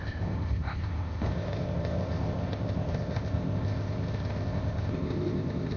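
Inside a moving city bus: a steady low rumble of the engine and road noise.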